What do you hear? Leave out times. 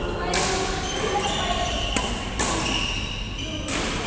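Badminton being played in a large gym: sharp racket strikes on the shuttlecock at irregular intervals, with people talking around the courts throughout.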